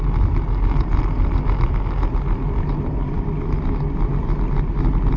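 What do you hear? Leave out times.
Steady wind and road noise of a bicycle ridden at speed: a low rushing rumble with scattered small clicks and ticks.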